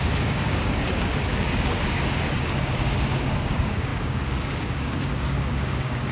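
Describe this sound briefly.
Steady rain on wet pavement, an even hiss with a heavy low rumble underneath.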